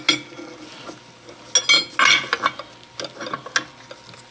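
Steel governor parts of a 1927 John Deere D clinking and knocking against one another and the cast-iron governor housing as they are worked into position by hand: a handful of sharp clicks, some with a short metallic ring, the loudest about two seconds in.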